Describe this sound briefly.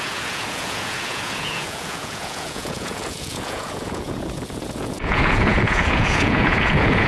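Wind rushing over the microphone, with tyre and engine noise, from a car driving slowly along a narrow dirt mountain road. The noise changes tone abruptly several times.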